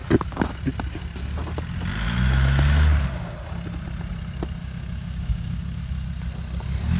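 Off-road 4x4's engine running under load, revving up for about a second around two seconds in, dropping back, then rising again near the end. A few sharp knocks and clatters in the first second.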